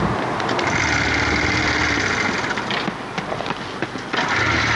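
People running as they push a Honda CM125 motorcycle along a paved lane to bump-start it, with quick footsteps and clatter over a rushing noise that swells and fades twice.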